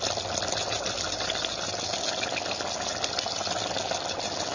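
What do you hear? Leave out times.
Chicken curry simmering and bubbling in the pot: a steady noise of fine crackles.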